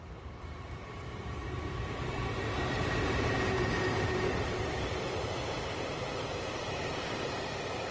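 Electric freight locomotive passing at speed, growing louder to its loudest about three to four seconds in, then a long train of container and tank wagons rolling steadily by on the rails with a faint steady whine.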